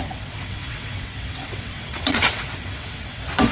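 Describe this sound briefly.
Machete blade chopping and prying into a standing bamboo culm.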